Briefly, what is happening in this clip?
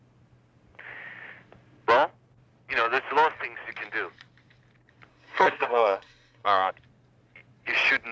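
A man speaking in short phrases with pauses, with the narrow, thin sound of a telephone line and a steady low hum underneath.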